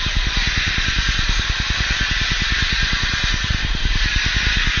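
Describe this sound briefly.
Vacuum cleaner sucking air through its hose and floor wand over a wood floor.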